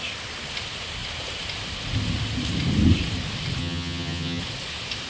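Steady rain falling as an even hiss. A low rumble swells about two seconds in and fades out over the next couple of seconds.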